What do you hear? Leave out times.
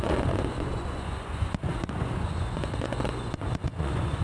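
Fireworks display: a string of sharp shell bursts, some in quick clusters, with a few longer rushing stretches, over a steady low rumble.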